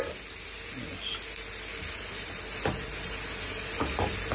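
Chopped tomatoes sizzling in a frying pan with fried onions, peppers and spices, as a spatula stirs them. A few sharp knocks of the spatula against the pan come in the last second or so.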